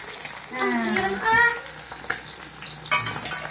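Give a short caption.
An egg frying in hot oil in a steel wok, sizzling steadily with small crackles, while a metal spatula scrapes and taps against the wok.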